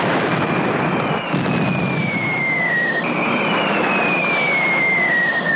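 Whistles of falling aerial bombs: two long whistles, one after the other, each falling steadily in pitch, over a dense, steady roar and hiss.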